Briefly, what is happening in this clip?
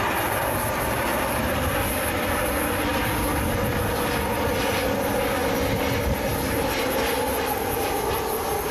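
Boeing 737 MAX 8 on final approach.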